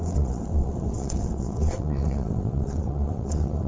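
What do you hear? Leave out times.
Paintbrush rubbing over weathered wooden shingles in repeated strokes, with small ticks of the brush and handle against the wood over a steady low rumble.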